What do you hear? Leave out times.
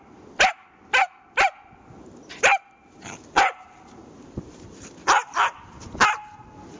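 American Eskimo puppy barking.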